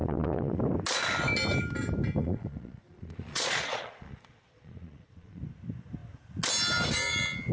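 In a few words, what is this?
rifle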